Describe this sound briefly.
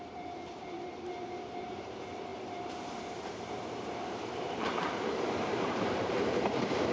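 A Tobu 9000 series electric commuter train passing slowly through a station on a curve.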